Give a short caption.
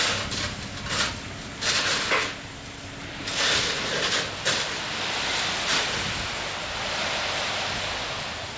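Dump truck's engine running and speeding up as the hydraulic hoist lifts the loaded bed.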